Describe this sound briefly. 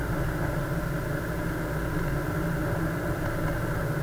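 Car engine running steadily, a low, even hum as picked up by a dashcam.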